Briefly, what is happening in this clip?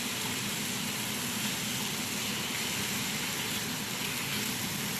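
Chicken fillet strips sizzling steadily in a little oil in a very hot frying pan, stirred and turned with a spatula, with a few sharp taps of the spatula against the pan.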